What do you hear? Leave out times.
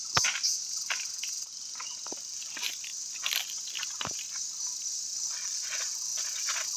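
Wood fire crackling around upright bamboo cooking tubes, with irregular sharp pops, a few of them loud. A steady high insect drone runs underneath.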